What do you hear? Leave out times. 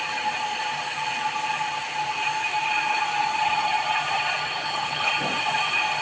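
Lathe facing a paper plate die: the cutting tool scrapes across the spinning metal face with a steady high-pitched metallic screech over the running hum of the machine. The die face is being turned down to reduce its excess depth.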